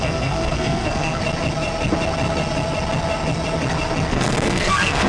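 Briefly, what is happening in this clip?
A car runs with steady engine and road noise.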